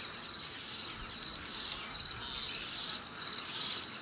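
Insects singing in the mangroves: one steady, high-pitched buzz with a slightly lower trill pulsing several times a second.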